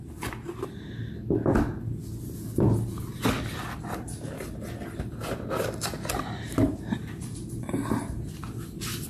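Light handling sounds of a new oracle card deck and its cardboard box: the card stack sliding out and being turned in the hands, with scraping and soft taps and a few sharper clicks along the way.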